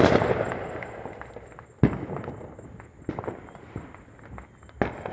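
Fireworks going off around the houses. A loud bang right at the start rolls on in a long fading echo. A sharp bang follows about two seconds in, then a few smaller pops, and three quick bangs near the end, with faint distant crackling between them.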